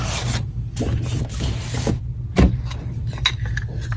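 Ink pad rubbed and scraped across a plastic craft mat to lay down ink for splattering, loudest at the start, with two light clicks in the second half.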